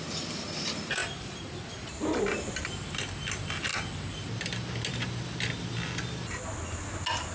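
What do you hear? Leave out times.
Scattered light clicks and metallic ticks of hands fitting brake cables and caliper brake parts on a small bicycle, with a few sharper clicks among them.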